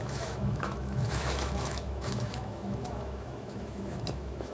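Paper food wrapper and cardboard fry carton crinkling and rustling as French fries are tipped out and handled, with a run of short crackles and a denser rustle about a second in, over chewing.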